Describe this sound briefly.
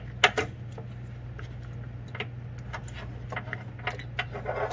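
Scattered metallic clicks and clinks of a new serpentine belt tensioner and its pre-inserted bolt being worked into place by hand against engine parts, over a steady low hum.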